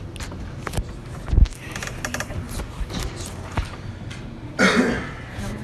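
Phone handling noise: irregular taps, knocks and rubbing on the microphone as the phone is turned around, the loudest a thump just under one and a half seconds in. A short voice sound, like a cough, comes about four and a half seconds in.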